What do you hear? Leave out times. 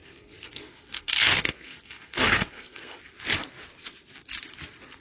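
Hook-and-loop (Velcro) strap of a Gen 7 CAT tourniquet being ripped open in a series of short tearing pulls.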